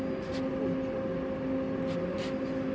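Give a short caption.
A tram in motion, heard from inside the car: a steady electric hum with a low rumble, and a few short sharp clicks.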